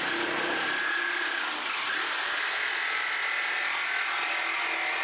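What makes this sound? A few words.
jigsaw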